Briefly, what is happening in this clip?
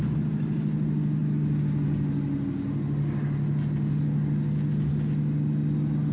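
Cummins ISL inline-six diesel of a 2009 Nova Bus LFS running under way, heard from inside the bus as a loud, steady drone.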